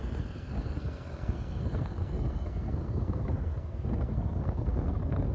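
Loud, steady rushing noise of a vehicle in motion, heavy in the low end with wind buffeting the microphone, growing a little louder toward the end.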